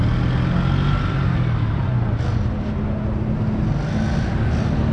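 Street traffic: a vehicle engine running close by with a low, steady drone that shifts pitch slightly a couple of times.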